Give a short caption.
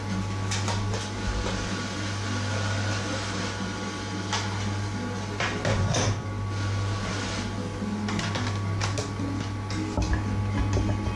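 Kitchen things being handled: scattered clinks, clicks and knocks of utensils, a steel mixing bowl and a hand mixer being set up, over a steady low hum.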